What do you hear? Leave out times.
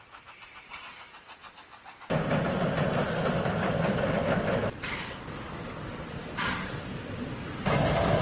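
Steam locomotives hauling a passenger train: exhaust chuffing, steam hissing and wheels clacking over rail joints. The sound comes in several short takes that start and stop abruptly.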